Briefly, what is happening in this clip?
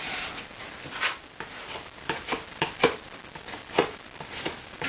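Workbench handling noises: scattered light knocks, taps and clicks as pegboard strips and other small pieces are picked up and set down on a plywood panel.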